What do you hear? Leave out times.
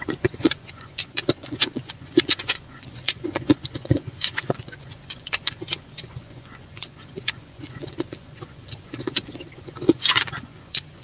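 Lego bricks and small plastic pieces clicking and clattering as they are picked from a pile and pressed together by hand: irregular sharp clicks, over a faint steady low hum.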